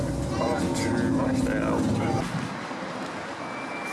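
Low rumble of a moving train carriage with voices over it, which stops abruptly about two and a half seconds in, leaving a quieter, even background of street noise.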